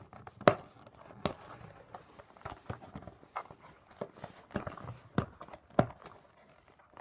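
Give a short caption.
Plastic film on a sealed cardboard pack being pulled and picked at by hand: irregular crinkling and rustling with sharp clicks and taps. The pack is hard to open.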